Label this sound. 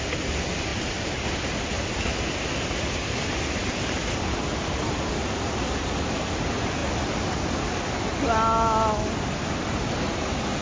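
waterfall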